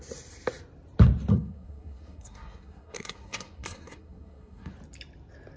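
Handling sounds at a kitchen counter: a dull thump about half a second in, then a few light clicks and taps.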